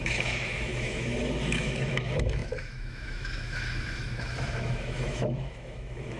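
Ice hockey play around the net: skate blades scraping the ice and sticks and puck clacking, with a few sharp knocks about one and a half to two and a half seconds in, over a steady low hum.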